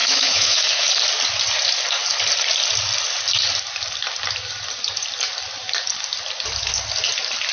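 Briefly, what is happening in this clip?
Boiled pieces of elephant foot yam deep-frying in hot oil in a kadhai.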